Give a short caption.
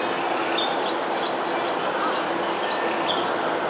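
Outdoor morning ambience: short high bird chirps scattered throughout.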